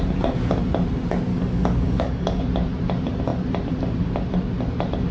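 A hairbrush drawn through hair close to the microphone, its bristles making many small irregular crackles and ticks, over a steady low hum.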